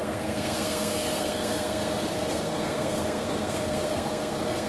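Forklift running steadily: a constant low hum with a steady whine over it.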